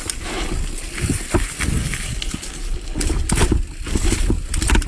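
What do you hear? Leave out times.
Mountain bike ridden down a dirt singletrack: a steady low rumble of tyres rolling on dirt.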